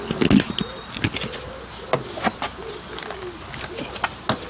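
A sharp knock and clatter of handling about half a second in, then a few light clicks. Behind them a pigeon coos repeatedly.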